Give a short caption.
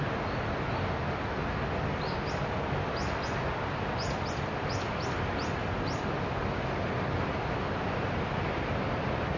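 Steady rushing of a tall waterfall pouring down a granite cliff, heard from far across a valley.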